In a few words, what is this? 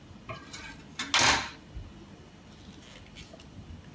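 balloon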